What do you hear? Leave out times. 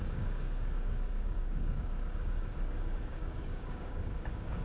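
Livestock truck's engine running, heard as a steady low rumble with a faint constant hum.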